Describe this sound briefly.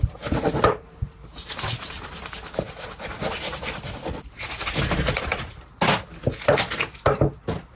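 Large kitchen knife scraping and trimming skin and fat from cow feet on a wooden cutting board, broken by many irregular sharp knocks of the blade striking the board.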